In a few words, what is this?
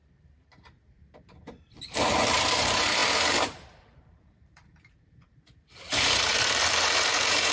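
power screwdriver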